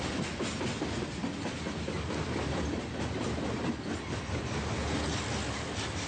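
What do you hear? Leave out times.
Freight train passing close by. The diesel locomotives sound their multi-note air horn.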